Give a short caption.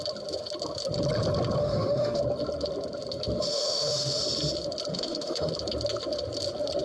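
Scuba diver breathing through a regulator underwater.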